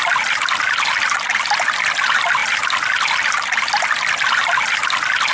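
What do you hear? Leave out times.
Gently trickling water flowing steadily, a constant fine patter of small splashes without pause.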